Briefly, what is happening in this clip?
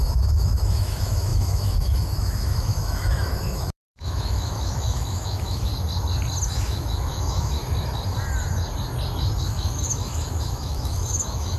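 Outdoor tree-canopy ambience: steady high chirring of insects.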